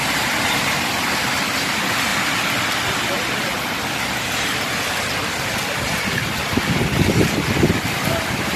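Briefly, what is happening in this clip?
Steady hiss of a wet city street with road traffic.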